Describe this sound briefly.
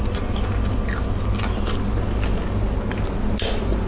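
A person chewing and biting fried fish and rice eaten by hand, with many scattered small clicks, over a steady low hum.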